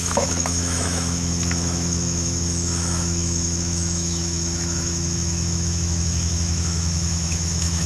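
Steady high-pitched chorus of insects such as crickets, with a few faint clicks and taps of metal parts being handled near the start and near the end.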